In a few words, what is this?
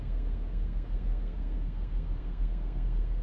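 street ambience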